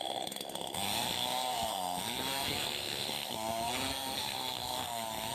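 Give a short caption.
Two-stroke chainsaw ripping a log lengthwise into planks, running under load throughout. Its engine pitch keeps dipping and rising as the chain bites into the wood.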